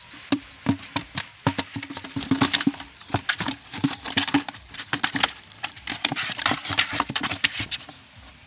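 Freshly caught fish thrashing inside a plastic bucket: a rapid, irregular run of slaps and hollow knocks against the bucket, starting about half a second in and stopping shortly before the end.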